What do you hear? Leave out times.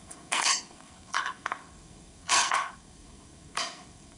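Light, sharp clicks and taps of an ATV ignition key switch and its key being handled in a plastic dash panel: about nine separate clicks at irregular intervals.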